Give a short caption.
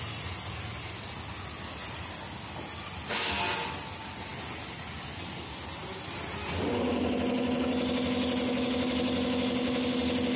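Compressed-air foam gun hissing as it sprays snow foam onto a car.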